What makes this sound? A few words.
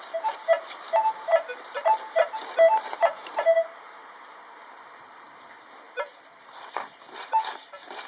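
metal detector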